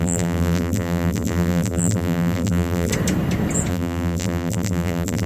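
Hummingbirds at a feeder: three brief high chirps, about a second and a half apart, among many scattered sharp ticks, over a steady low hum.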